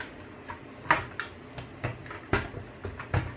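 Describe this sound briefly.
Metal half-pan tray from a watercolour tin clicking and tapping against a plastic palette as it is handled and fitted into it: several separate sharp clicks and light knocks.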